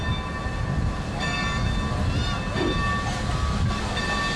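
1924 Baldwin 2-8-2 steam locomotive blowing steam out low at track level: a hiss over a steady low rumble, with a few thin steady high tones and a brief wavering squeal about two seconds in.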